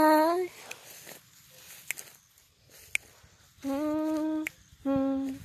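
A woman's unaccompanied voice singing wordless hummed notes: one slightly rising note near the start, then after a pause of about three seconds two shorter notes near the end.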